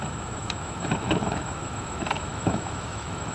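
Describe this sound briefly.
Hard panels of a white folding boat knocking and clacking now and then as it is unfolded on the water, over a steady background hiss with a faint constant high whine.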